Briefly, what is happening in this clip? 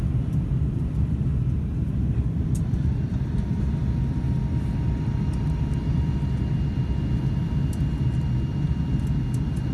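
Cabin noise inside an Airbus A330-300 climbing after take-off: a steady low rumble of engines and rushing air.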